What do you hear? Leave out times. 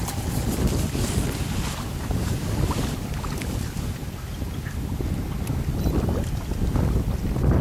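Wind buffeting the microphone on a small boat moving across a lake.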